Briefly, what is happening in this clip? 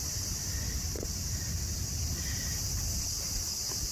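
Insects singing in a steady, unbroken high chorus, with a low rumble underneath and a faint tick or two.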